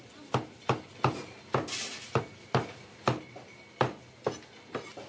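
Butcher's cleaver chopping boneless beef into mince on a round wooden block: sharp, steady chops about two a second.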